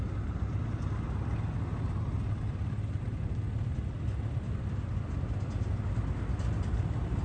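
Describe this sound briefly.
Road traffic noise: motor vehicles running steadily past, mostly low-pitched and without a break.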